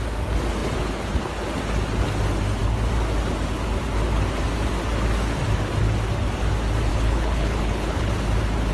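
Motorboat engine running steadily under way, a constant low drone, over the rushing hiss of the boat's wake and water.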